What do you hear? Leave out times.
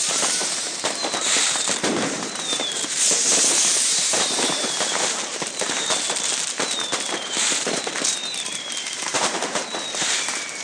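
Many fireworks and firecrackers going off continuously: a dense mix of bangs and crackling, with short whistles falling in pitch several times.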